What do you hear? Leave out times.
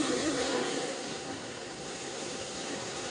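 The electric starter of a 1977 Honda CB750's air-cooled inline-four cranks the engine after ten years of storage. It runs in three goes.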